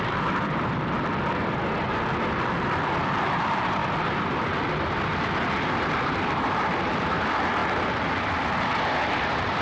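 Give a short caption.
Airbus A380-800 jet engines on the landing rollout.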